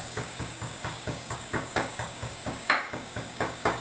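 Wooden spoon knocking and scraping against an aluminium pressure cooker while stirring spiced beef chunks: quick repeated knocks, about five a second, with one louder knock near three seconds in.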